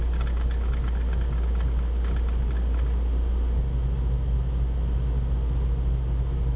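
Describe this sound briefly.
A steady, loud low hum.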